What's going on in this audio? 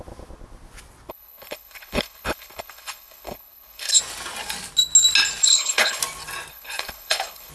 Soundscapes > Other
Metal and plastic shuffled on concrete
Small metal tubes wrapped in plastic shuffled on a concrete floor. Recorded with a Zoom h1n.
tubes, concrete, shuffle, plastic, brush, soft, metal